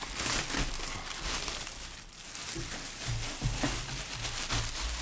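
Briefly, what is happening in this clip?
A thin plastic bag crinkling and rustling as it is pulled and bunched off a boxed appliance.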